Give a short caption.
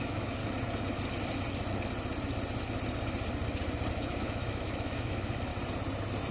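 Engine-driven portable rice thresher running steadily as bundles of rice stalks are fed into its drum, a constant mechanical drone.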